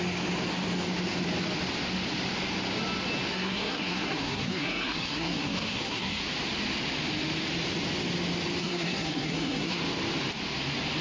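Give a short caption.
Steady machinery noise of an aluminium processing plant filling a large factory hall.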